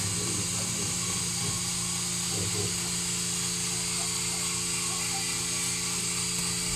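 Steady machine hum with a constant high hiss, from hospital equipment running.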